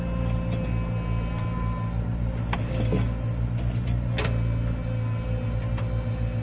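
Excavator's diesel engine running steadily, with a few sharp knocks about two and a half and four seconds in.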